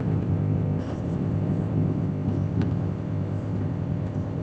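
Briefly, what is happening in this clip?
Steady low road rumble inside a pickup truck's cab at highway speed: engine and tyres running on the interstate.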